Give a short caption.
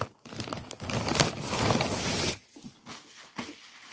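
Close-up chewing of food, with small mouth smacks and clicks.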